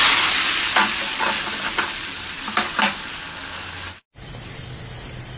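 Hot water hitting the hot oil and fried masala in a kadai: a loud sizzle that fades away over about four seconds, with a few sharp knocks along the way. After a brief break, a faint steady bubbling as the liquid boils.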